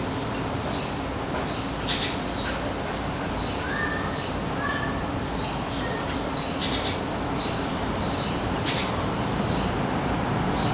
Soundscapes > Urban
exterior deck 20250507 01
Part of my "home ambience journal" pack, documenting an urban location over time under different environmental conditions. See the pack description for more about this location and its sonic characteristics. The ambiance of the rear deck of a house in the Central Hill neighborhood of Somerville, Massachusetts, in the Boston region. Recorded on 2025-05-07 at about 14:20. It was warm but cloudy: about 71F / 22C, 54% humidity, light breezes. The weather's not as sunny and the microphone pattern is different. This recording captures the sounds of bees buzzing in the wisteria bush that's about 5 yards / meters away from the listening position. The microphone pattern is different to portray this more clearly. The wisteria had just bloomed and there were a huge number of big bumblebees buzzing around in it. Audible elements: * Birds (House Sparrow, Mourning Dove).
ambiance, ambience, birds, boston, field-recording, massachusetts, somerville-ma, spring